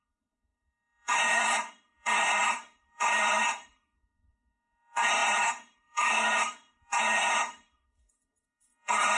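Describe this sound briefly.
Simplex fire alarm horns (a 2901-9838 and a 4903-9215) sounding the temporal code-3 evacuation pattern from a Potter PFC-4064 panel in alarm after a pull station is pulled.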